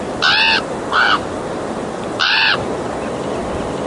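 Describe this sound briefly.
A bird calling: five short calls, each rising and falling in pitch, two of them in quick pairs and one alone, over a steady faint rush.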